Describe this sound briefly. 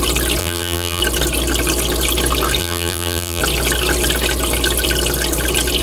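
Aquarium water bubbling and trickling steadily as an air line's column of bubbles rises and breaks at the surface, over a steady low hum.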